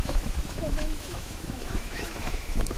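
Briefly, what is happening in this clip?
Scattered light knocks and clicks with brief, faint murmurs of voices over a low rumble.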